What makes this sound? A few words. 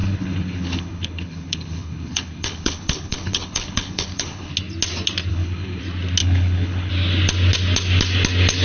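hammer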